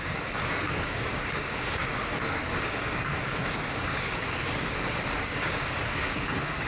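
Inside a New York City subway R160B car with Alstom propulsion running along the track: a steady rumble of steel wheels on rail, broken by irregular sharp clicks about every half second to a second as the wheels cross rail joints.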